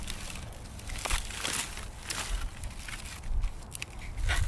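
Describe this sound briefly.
Dry leaves of a dead desert agave crackling and snapping as a hand reaches in and handles them: a continuous scatter of sharp, crisp clicks.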